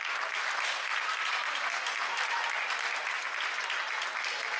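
Crowd applauding in a school gym: many hands clapping in a dense, steady patter, with some voices mixed in.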